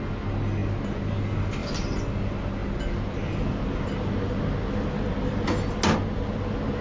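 Steady low machine hum from the cooking station, with one sharp knock, the loudest sound, about six seconds in.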